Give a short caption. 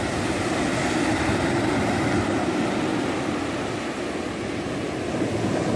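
Small ocean waves breaking and washing up a sandy shore, with wind rumbling on the phone's microphone.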